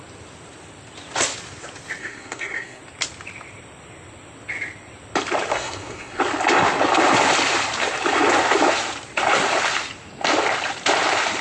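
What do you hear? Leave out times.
A hooked snakehead (haruan) thrashing at the water surface.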